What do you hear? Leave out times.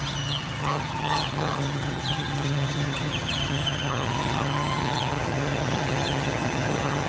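Domestic geese honking, short calls scattered throughout.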